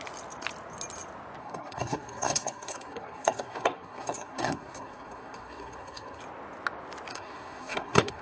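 A bunch of keys jangling in the hand in many small metallic clicks. Near the end come two louder knocks as the driver's door of a 2013 Gazelle Next van is unlatched and swung open.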